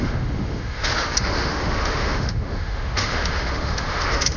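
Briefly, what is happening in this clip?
A mountain bike ridden fast down a dry dirt trail: steady wind rumble on the microphone and tyres rolling over hardpacked dirt, with frequent sharp clicks and rattles from the bike.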